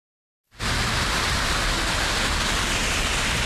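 About a second of dead silence, then a steady, even hiss of background noise with no distinct events in it.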